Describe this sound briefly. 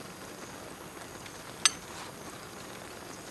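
Eating utensils clinking against bowls and a metal wok.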